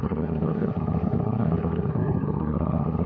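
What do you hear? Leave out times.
KTM 890 Duke R's parallel-twin engine idling steadily while the bike stands still.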